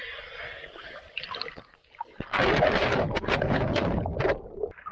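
Water sloshing around a camera at the sea surface, then from about two and a half seconds in a loud rush of splashing and bubbling as the camera goes under with a scuba diver, lasting a couple of seconds.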